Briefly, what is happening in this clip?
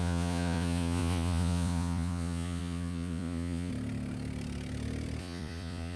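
A motor vehicle's engine revving hard.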